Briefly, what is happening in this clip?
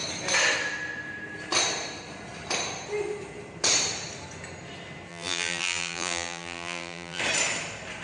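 Steel H-frame scaffold parts clanking together as the frames and cross braces are fitted.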